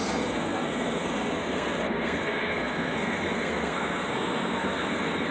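Light aircraft's cabin noise in flight on the landing approach: a loud, steady drone of engine, propeller and rushing air.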